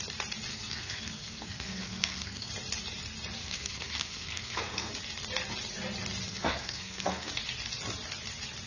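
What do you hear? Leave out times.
Sliced onions and green chilies sizzling steadily in hot oil with cumin and mustard seeds in a nonstick frying pan.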